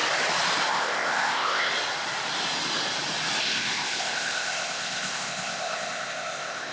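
Passenger coaches of an InterCity train passing through the station at speed: a steady rushing of wheels on rail and moving air that slowly fades as the last coach pulls away.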